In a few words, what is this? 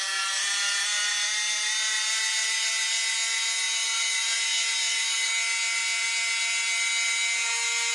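belt grinder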